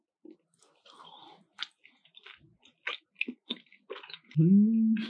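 Close-miked wet chewing of a piece of salmon sushi, with scattered soft clicks and squishes. About four and a half seconds in comes an appreciative "mmm", then a loud breathy mouth noise near the end.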